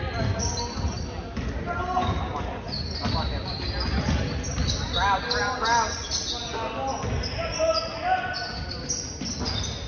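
Basketball being dribbled on a hardwood gym floor, with sneakers squeaking as players move up the court and crowd voices echoing in the large gym; a voice calls out about five seconds in.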